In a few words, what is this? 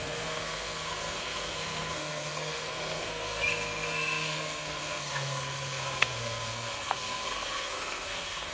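motor hum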